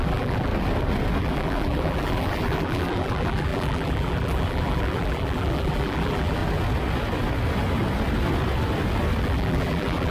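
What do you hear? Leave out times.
Wind rushing over the open cockpit and buffeting the microphone at track speed, a steady loud rush, with the Yamaha R1 inline-four motorcycle engine of the Phoenix kit car running underneath it.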